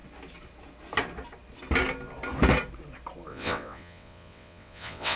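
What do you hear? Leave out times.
Metal knocks and clanks from a signal generator's metal front panel and chassis being handled and set down on a workbench.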